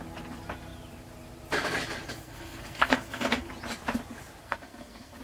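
Snail shells clicking and rattling against each other and a plastic bucket as a hand rummages through them: a rustling scrape about two seconds in, then scattered clicks.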